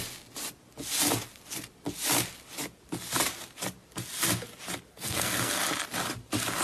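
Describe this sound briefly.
Hands pressing, kneading and squeezing slime.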